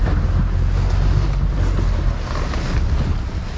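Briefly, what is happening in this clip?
Wind buffeting the microphone, a steady low rumble, with a few scattered light knocks.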